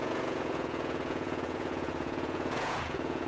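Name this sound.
ATV engine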